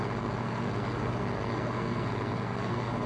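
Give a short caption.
Outdoor central air conditioner condensing unit running steadily: the compressor's hum under the rush of the condenser fan.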